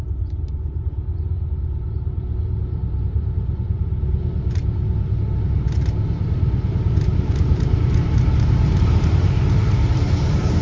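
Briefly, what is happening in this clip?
Canadian Pacific freight train passing close by.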